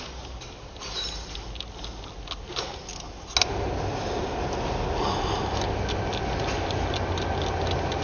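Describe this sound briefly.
Socket ratchet and steel tools working intake manifold bolts loose: scattered sharp metallic clicks and clinks.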